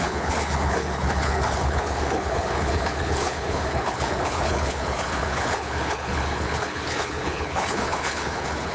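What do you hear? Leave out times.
Romanian CFR Class 65 (GM) diesel-electric locomotive running with a steady low engine drone.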